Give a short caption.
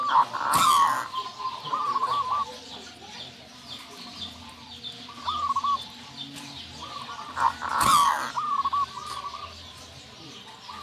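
Zebra dove (perkutut) cooing.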